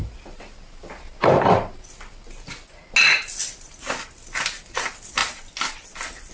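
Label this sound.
spice grinder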